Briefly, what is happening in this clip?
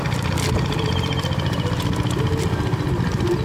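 An engine running steadily with a low rumble.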